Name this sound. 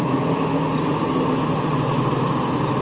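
garbage truck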